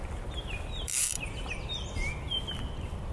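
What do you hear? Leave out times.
Small birds calling with short slurred whistles, several in a row, over a faint low steady rush from the creek.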